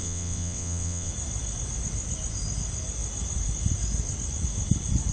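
Crickets trilling steadily, a high pulsing chorus over a low rumble, with a few short low bumps in the last two seconds.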